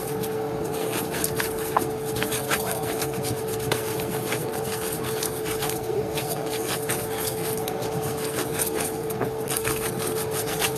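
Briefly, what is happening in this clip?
Hands squeezing and rubbing crumbly tapioca dough in a metal bowl: faint, irregular crackling and rustling, over a steady hum.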